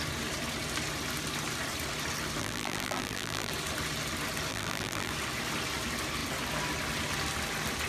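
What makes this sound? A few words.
frying egg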